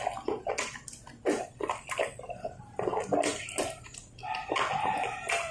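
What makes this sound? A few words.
rooster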